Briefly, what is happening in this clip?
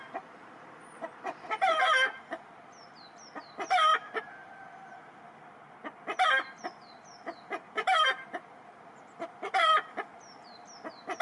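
Chicken cackling in a steady repeating pattern.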